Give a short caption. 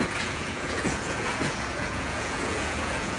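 Freight cars rolling slowly past on jointed track: a steady rumble that grows louder as the cars come closer, with wheels clicking and knocking over the rail joints.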